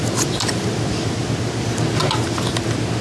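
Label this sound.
miniature model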